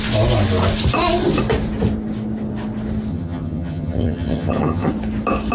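Wire whisk stirring batter in a stainless steel mixing bowl, with a few sharp clinks of metal on metal in the last second or so.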